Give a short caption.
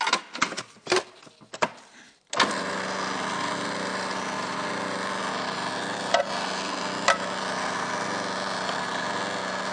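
Clicks and knocks of the food processor's lid and pusher being handled.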